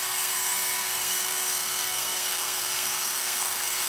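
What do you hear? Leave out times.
Oster Classic 76 hair clipper with a number two blade running steadily as it cuts hair close up the back of the head.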